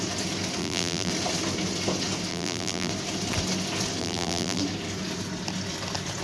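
Marinated pork pieces sizzling in hot oil in a wok, a steady frying hiss, with a steady low hum underneath.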